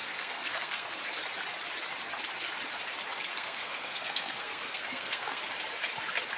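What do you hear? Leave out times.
Heavy rain falling steadily, with many sharp hits of single drops close by.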